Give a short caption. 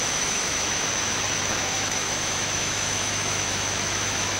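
Steady recording hiss with a constant thin high-pitched whine and a low hum underneath, the background noise of an old analogue video recording.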